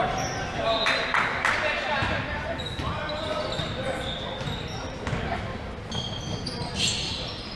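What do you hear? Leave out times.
Basketball game in a large gym: a basketball bouncing on the hardwood floor amid indistinct voices of players and onlookers, echoing in the hall.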